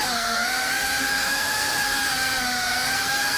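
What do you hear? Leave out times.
FPV drone's electric motors and propellers whining loudly, heard from the drone itself.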